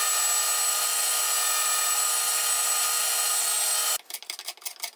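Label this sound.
orbital sander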